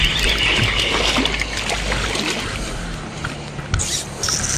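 Spinning reel being cranked as a small bass is reeled in, then the fish splashing at the water's surface about four seconds in.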